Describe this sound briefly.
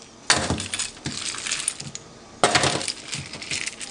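A big spoon scooping crushed ice and sliced cucumbers out of a large bowl.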